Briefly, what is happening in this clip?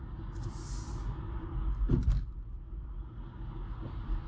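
Car driving on a paved highway: steady low tyre and engine rumble.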